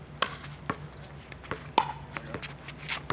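A pickleball rally: sharp pops of paddles striking the plastic ball, with the ball bouncing on the hard court between hits, at irregular intervals. The loudest hit comes a little past halfway.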